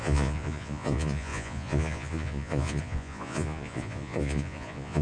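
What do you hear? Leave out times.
Pedal kayak moving across flat water: water lapping against the hull, with frequent small irregular clicks and knocks over a steady low rumble.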